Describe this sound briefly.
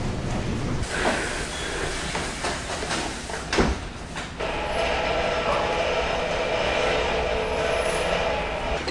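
Metal clanks and knocks from tools and mounting brackets as a rooftop tent is fitted to a car's roof rack.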